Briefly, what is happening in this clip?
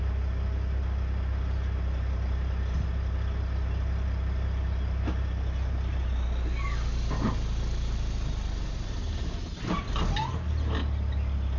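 Diesel engine of a dump truck with pup trailer running steadily as the rig manoeuvres on gravel.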